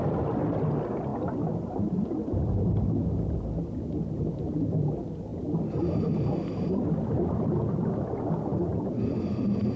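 Scuba diver breathing through a regulator underwater: two hissing inhalations of about a second each, with a thin whistling tone, about five and a half and nine seconds in, over a continuous low rumble of exhaled bubbles and water noise.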